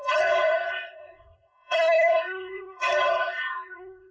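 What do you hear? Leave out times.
Church bell tolling in pairs of strokes.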